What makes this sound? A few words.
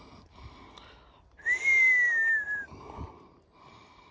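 whistle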